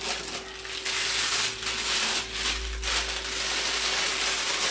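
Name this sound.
bubble wrap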